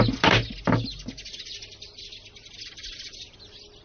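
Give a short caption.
Footsteps on a hard floor, spaced clicks.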